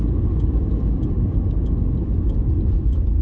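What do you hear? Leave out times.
Steady low rumble of a car in motion, engine and road noise.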